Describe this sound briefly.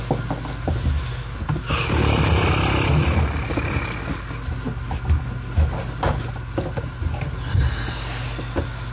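Hands handling electrical cables in a metal junction box: scattered clicks and knocks of wire against metal.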